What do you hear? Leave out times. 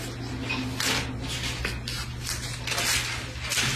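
Soft, scattered rustles of Bible pages being turned as people look up a passage, over a low steady hum.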